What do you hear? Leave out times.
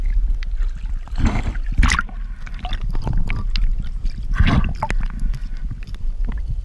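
Sea water splashing and gurgling around a camera dipping in and out of the surface.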